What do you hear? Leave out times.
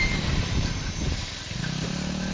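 Motorcycle engine running while riding at road speed, with wind rushing over the microphone.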